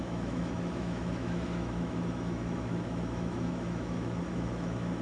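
Steady low mechanical hum with an even hiss behind it, unchanging throughout.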